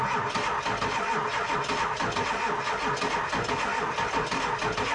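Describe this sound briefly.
Starter cranking a Ford F-350's Power Stroke diesel on a first start attempt after an engine swap.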